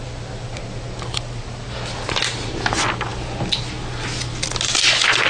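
Paper rustling as a printed sheet and an open textbook are handled: a few short, scattered rustles, then a busier run of rustles near the end that finishes in one sharp crinkle. A faint steady low hum sits underneath.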